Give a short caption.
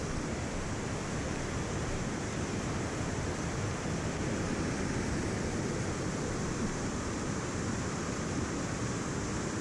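Steady rushing of a swollen, muddy stream flowing across a dirt track: a loud, even hiss with no break.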